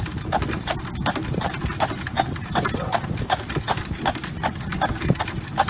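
A white carriage horse's hooves clip-clopping on an asphalt road in a steady rhythm, about three strikes a second, over a low, steady rumble.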